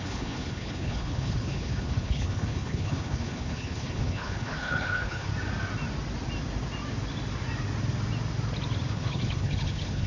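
Outdoor rural ambience under a steady low rumble, with birds calling: a couple of short whistled notes about halfway through and a quick run of high chirps near the end, then a short falling call just before it ends.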